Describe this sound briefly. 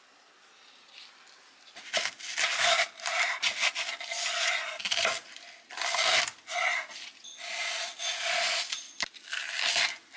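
A chef's knife cutting through Korean green onion stalks on an end-grain wooden cutting board.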